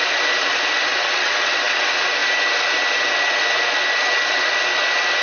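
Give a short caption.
Film projector running steadily: a whirring motor and fan with a thin, high, unchanging whine.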